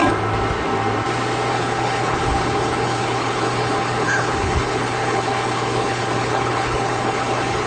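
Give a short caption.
Induction cooktop heating a covered wok of water: a steady hum from its cooling fan and coil.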